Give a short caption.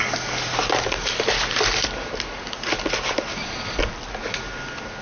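Light knocks and rustling as a puppy is handled and set into a plastic tub on a kitchen scale.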